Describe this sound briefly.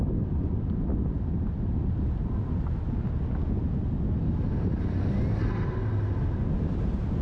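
Ford Focus RS Mk3's turbocharged 2.3-litre four-cylinder engine accelerating through the gears along a twisty road, under heavy wind and road noise on the microphone.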